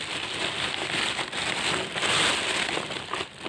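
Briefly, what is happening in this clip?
Plastic packaging crinkling and rustling close up, with many small crackles, as items are pulled out of a wrapped bundle.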